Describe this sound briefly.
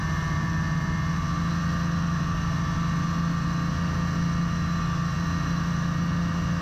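Snowmobile engine running steadily under way, heard on board the moving sled.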